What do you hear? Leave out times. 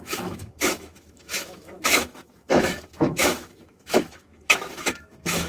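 A steel bar or chisel striking and chipping at the concrete floor beside the pipes.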